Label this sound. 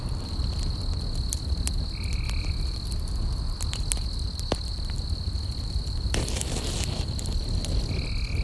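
campfire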